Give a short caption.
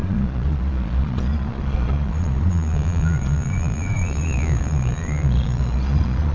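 Street ambience: a steady rumble of cars passing on a nearby road.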